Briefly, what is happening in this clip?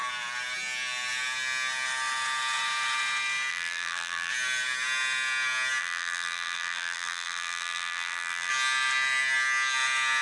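Small battery-powered electric shaver running with a steady buzz as it is drawn through underarm hair.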